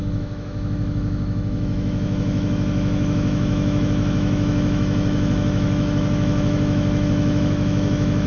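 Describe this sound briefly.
Front-loader tractor's engine running steadily, heard from inside the cab as the tractor moves slowly.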